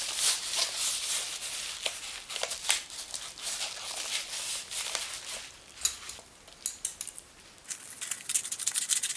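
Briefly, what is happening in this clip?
Padded kraft-paper mailer being torn open and handled.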